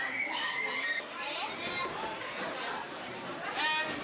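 Indistinct chatter of several voices, children among them, in a large echoing room, with a short high-pitched voice near the end.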